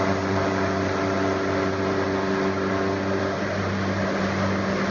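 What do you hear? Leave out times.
Mattison rotary knife lathe running, its spinning cutterhead cutting a square timber blank into a tapered leg: a loud, steady machine hum with several held tones under a constant cutting noise.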